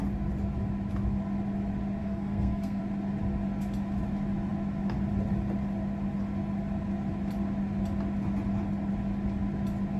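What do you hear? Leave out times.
Steady electrical hum of a tram's onboard equipment heard inside the cab.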